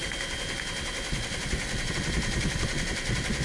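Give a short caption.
Helicopter cabin noise in flight: the turbine and rotors running steadily with a high thin whine over a dense rush.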